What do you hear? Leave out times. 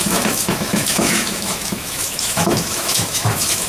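Wooden spoon stirring raw minced beef wetted with French onion soup in a plastic bowl: a run of irregular wet scrapes and knocks.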